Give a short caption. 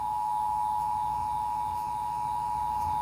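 Emergency Alert System Required Monthly Test from an FM radio station, played through a stereo receiver.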